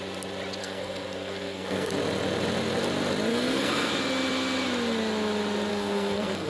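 Tractor engine idling steadily. About two seconds in it gets louder, and its pitch rises and holds as it is throttled up. Near the end the pitch drops and wavers.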